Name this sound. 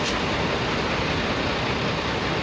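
pouring water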